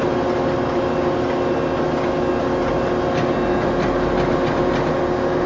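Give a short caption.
Marvel 81A vertical band saw running, with a steady machine hum of several held tones while its hydraulically powered blade guide is worked from the control panel.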